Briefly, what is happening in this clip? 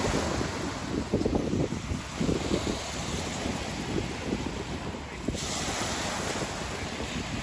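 Wind buffeting the microphone in strong, uneven gusts, over the wash of sea waves breaking on a pebble beach.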